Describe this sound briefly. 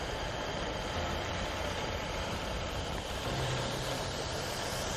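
WLtoys 144001 radio-controlled car driving over paving slabs, heard from a camera mounted on the car: a steady rumble of tyres, drivetrain and motor.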